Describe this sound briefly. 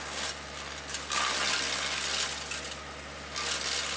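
Small tractor's engine running steadily, driving a homemade tractor-mounted wood chipper.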